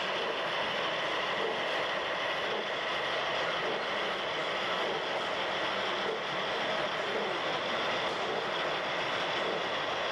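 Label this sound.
model train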